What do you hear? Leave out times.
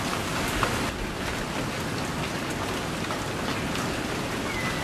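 Heavy rain falling steadily on dense tropical foliage, a constant hiss with the fine patter of individual drops.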